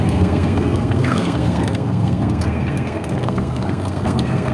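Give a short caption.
Thick chicken curry gravy bubbling in a pan on a low flame, nearly done, with a ladle stirring through it; small pops and clicks over a steady low hum.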